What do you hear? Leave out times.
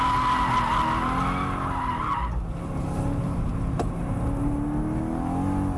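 2011 BMW E90 M3's V8 engine, heard from inside the cabin, revving up and down with the throttle while the tyres squeal in a long steady note as the car slides in an oversteer drill.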